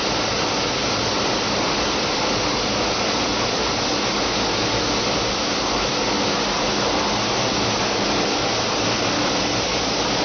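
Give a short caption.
Steady, loud mechanical din of a PET bottle recycling and washing line in operation: electric motors, belt and screw conveyors and washing units running together, with a few steady tones over the noise.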